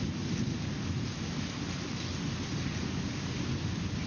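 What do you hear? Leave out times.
Thunder rumbling almost without a break over steady rain.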